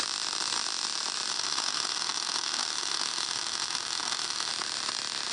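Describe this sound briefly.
Wire-feed welder's arc crackling steadily while a bead is run on steel pipe.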